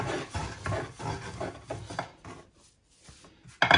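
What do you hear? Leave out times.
Rolling pin working lahmacun dough on a wooden board: irregular rubbing and scraping, with four sharp knocks.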